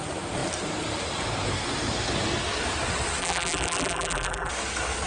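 A 00 gauge model HST running along the track: a steady rumble of wheels and motor that grows louder as the train passes close, about three to four seconds in, then eases off near the end.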